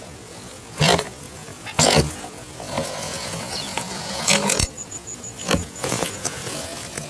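Handling noise on a scoped air rifle: a few short scuffs and knocks, and one sharp click about four and a half seconds in that is the loudest sound.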